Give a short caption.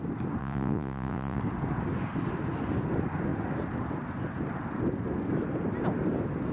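Steady outdoor noise picked up by the camcorder microphone: indistinct voices from the field and sideline over a continuous low rumble that does not rise or fall.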